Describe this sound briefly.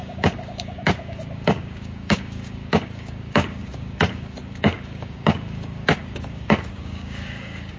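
Fadir Tools small adze chopping into the bowl of a banksia wood spoon blank braced on a log stump, a sharp strike each time.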